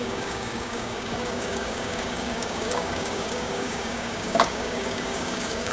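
Fried eggs and cubed beef frying in a pan with a faint, steady sizzle. One sharp snip of kitchen scissors cutting the beef comes a little after halfway.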